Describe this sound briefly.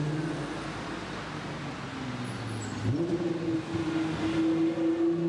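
Nissan GT-R R35 twin-turbo V6 engines accelerating, the exhaust note climbing and dropping back several times as the cars pull away.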